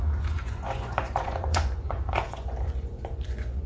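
Gloved fingers prying the meat away from a spiny lobster tail's split shell: a scatter of small crackles and clicks from the shell, over a low steady hum.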